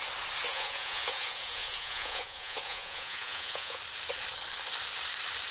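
Cut radish, taro root and aubergine sizzling steadily in hot mustard oil in a metal karahi while a spatula stirs them, with scattered light clicks of the spatula and spitting oil.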